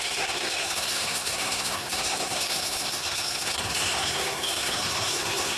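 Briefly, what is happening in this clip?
A flat hand file rasping back and forth over a model jet's wing, grinding down hardened white filler.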